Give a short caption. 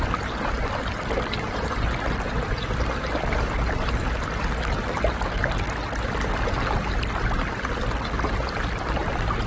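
The Virgin River rushing steadily over its bed.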